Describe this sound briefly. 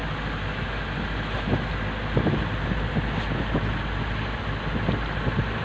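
Bangka outrigger boat's engine running steadily under way, with wind on the microphone and irregular slaps of water against the hull.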